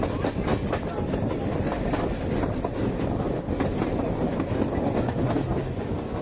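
Train of Bo passenger coaches running along the track: a steady rumble with the wheels clicking over the rail joints.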